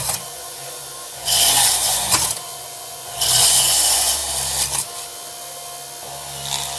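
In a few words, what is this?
drill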